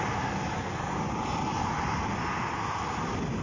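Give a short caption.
Qantas Boeing 737-800's twin jet engines at takeoff thrust as the airliner rolls down the runway.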